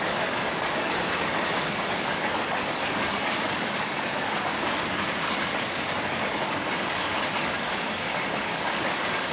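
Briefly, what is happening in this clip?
Freight train of covered and open hopper cars rolling past at speed: a steady wheels-on-rails noise that holds without letup.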